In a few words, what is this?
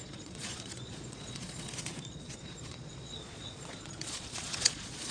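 plastic bag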